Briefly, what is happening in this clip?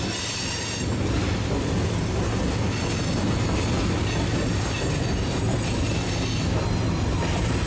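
Freight cars of a passing CSX train (covered hoppers and tank cars) rolling over the rails with a steady rumble, and steel wheels squealing in high thin tones.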